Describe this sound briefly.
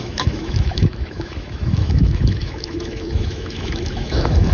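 Footsteps and rustling through dry reeds and grass on a muddy bank: irregular low thuds and brushing.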